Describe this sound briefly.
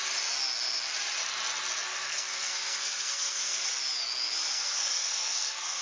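Biscuit joiner's motor running at speed with a steady high whine.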